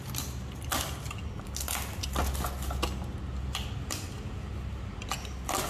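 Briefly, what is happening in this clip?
Utility knife slicing through packing tape and the cardboard packaging of a pegboard, with scattered sharp clicks, scrapes and cardboard handling noises at an irregular pace over a low steady hum.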